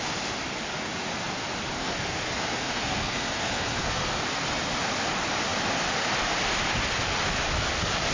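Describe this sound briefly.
Ocean surf breaking on a beach: a steady wash of waves that slowly grows louder.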